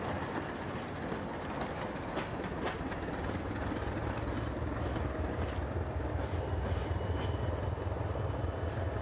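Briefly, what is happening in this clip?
Diesel-electric multiple unit pulling away, its coaches clattering over the rails.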